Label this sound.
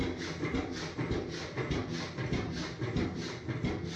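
hot-bulb engine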